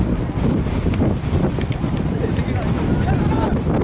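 Wind buffeting the microphone, a dense low rumble throughout, with faint distant shouts from players near the end.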